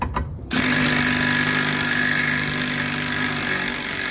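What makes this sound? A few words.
impact wrench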